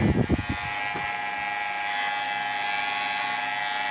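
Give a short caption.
Electric hair clipper running with a steady high hum while cutting hair.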